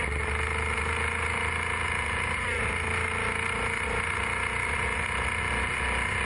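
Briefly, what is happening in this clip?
Suzuki GSX-R 600's inline-four engine at racing revs, heard from on board. It climbs through the gears with short steps at each upshift.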